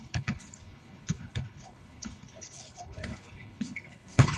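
Scattered, irregular thumps of a basketball and players' feet on a hard outdoor court, with a louder, ringing knock near the end.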